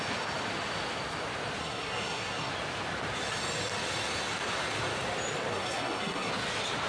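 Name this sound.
freight train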